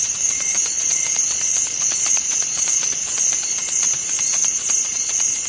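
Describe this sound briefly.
Crickets chirping at night: a steady high trill, with a lower chirp repeating at an even pace.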